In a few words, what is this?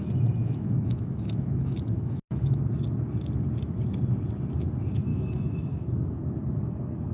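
background noise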